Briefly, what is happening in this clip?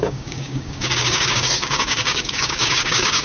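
A plastic brush scrubbing a rusty coil spring in quick scratchy strokes.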